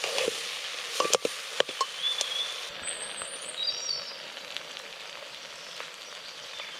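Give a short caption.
Food sizzling as it fries in a pot, with a spoon repeatedly scraping and knocking against the pot as it is stirred.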